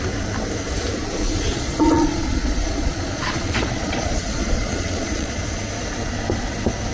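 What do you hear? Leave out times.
Wooden spatula stirring thick egusi paste in a glass bowl, knocking and tapping against the glass again and again.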